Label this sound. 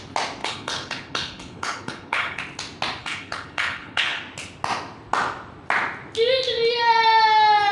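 hand clapping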